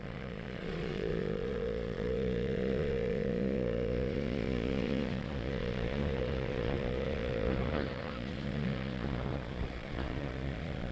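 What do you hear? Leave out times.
Motorcycle engine heard from the rider's seat. It revs up and drops back in pitch several times as it shifts through the gears, under a steady rush of wind.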